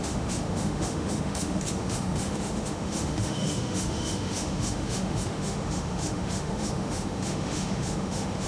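Paintbrush scrubbing oil paint onto canvas: faint, rhythmic, scratchy strokes, about four a second, back and forth.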